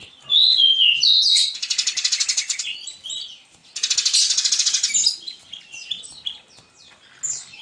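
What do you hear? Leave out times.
A budgerigar and a Eurasian tree sparrow calling back and forth.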